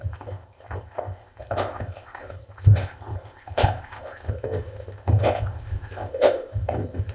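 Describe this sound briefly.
Pit bull chewing and crunching a raw lamb backbone close to the microphone: fast, irregular wet bites and bone cracks, with a low rumble coming and going underneath.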